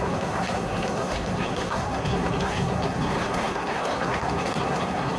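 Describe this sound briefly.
Grated carrots simmering in milk in a steel pot.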